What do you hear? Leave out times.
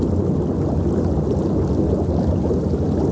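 Underwater reef ambience picked up by a camera inside its underwater housing: a steady low rush of water with a faint crackle in the high end.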